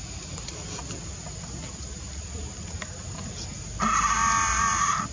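A baby macaque gives one loud, high squeal lasting a bit over a second, about three and a half seconds in, as a juvenile grabs it by the leg. A steady high insect drone runs underneath.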